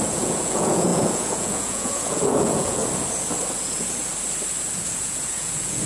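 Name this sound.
cricket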